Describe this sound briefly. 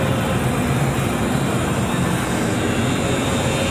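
Steady city street ambience: a continuous rumble of road traffic with faint voices of passers-by.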